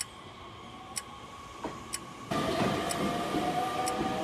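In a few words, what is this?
train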